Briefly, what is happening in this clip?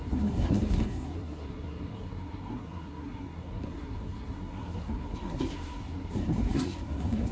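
Passenger train heard from the driver's cab, running with a steady low rumble and a thin steady whine.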